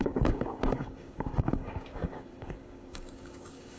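Handling noise close to the microphone: a quick run of loud clicks and knocks in the first second, a few more about one and a half seconds in, then light scattered ticks.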